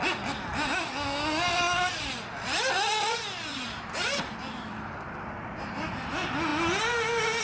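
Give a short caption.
Kyosho MP10 1/8-scale nitro buggy's engine revving up and down as it is driven, its pitch rising and falling over and over.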